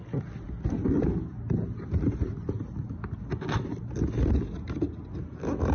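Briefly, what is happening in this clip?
Cardboard being handled: scraping and rustling as a boxed kettle is pulled out of a cardboard shipping carton and set down.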